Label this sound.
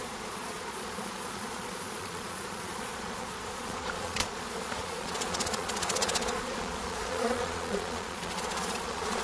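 honeybees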